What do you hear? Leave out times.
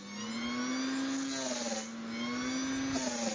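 Forestry mulcher running hard.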